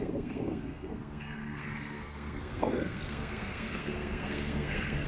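Wind buffeting the microphone at first, giving way to an engine running steadily at an even pitch.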